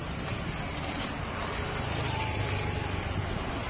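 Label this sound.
paper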